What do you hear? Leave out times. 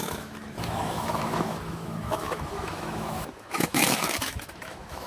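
Skateboard wheels rolling on the concrete of a skate bowl, a steady low hum.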